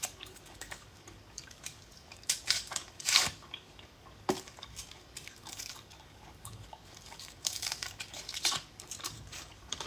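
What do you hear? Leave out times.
Close-miked eating of candy: bursts of biting, crunching and chewing on sweets and lollipops, separated by quieter gaps with scattered small clicks.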